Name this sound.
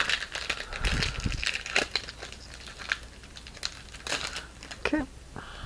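foil wrapper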